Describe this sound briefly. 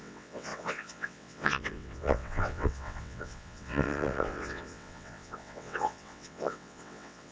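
Water gurgling and sloshing picked up by an underwater camera, with scattered clicks and knocks.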